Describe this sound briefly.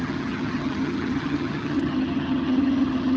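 Boeing 777 freighter's twin GE90 jet engines at taxi power as the aircraft rolls by: a steady drone with a constant hum and rumble.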